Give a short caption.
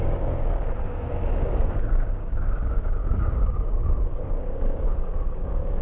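Motorcycle riding along the road: a steady engine and wind rumble on the microphone that stays even throughout.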